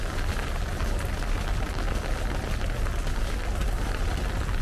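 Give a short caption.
Steady rain falling, with many small raindrop ticks over a constant low rumble.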